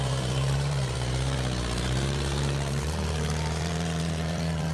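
Tractor diesel engine running hard under load as it drags a disc harrow through soft dirt, its engine note stepping up slightly about three seconds in.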